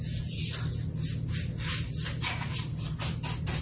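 Paintbrush strokes scratching back and forth on a wooden headboard as chalk paint is brushed on, a quick rhythmic brushing of about four or five strokes a second.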